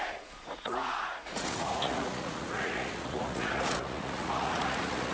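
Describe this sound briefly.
A spoken launch countdown.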